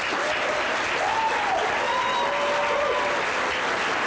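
Audience applauding steadily after a speech, with a few pitched voices heard over the clapping in the middle.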